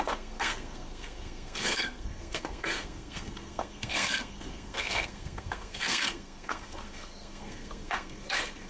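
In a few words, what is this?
scraping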